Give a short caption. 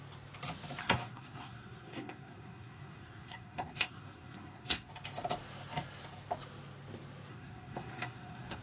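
Small metal screws clicking and clinking as they are picked out of a loose pile and handled over a circuit board. The clicks come sparse and irregular.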